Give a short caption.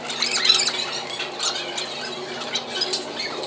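Close-up eating sounds: grilled chicken (chicken inasal) torn apart by hand and chewed, with scattered short clicks, crackles and mouth smacks.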